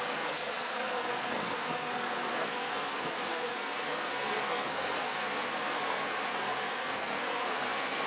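Electric motor on an industrial special-purpose machine running continuously: a steady whirring hiss with a faint even hum underneath.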